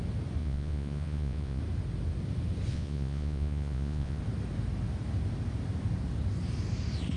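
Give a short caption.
Air horn of an approaching Norfolk Southern diesel locomotive, several notes sounding together as a chord.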